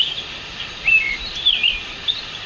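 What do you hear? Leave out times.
Birds chirping.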